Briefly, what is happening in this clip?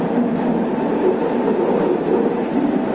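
Tram running along its track, heard from inside the car: a steady rolling and running noise with no change in pace.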